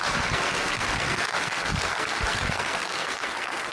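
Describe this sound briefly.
Congregation applauding.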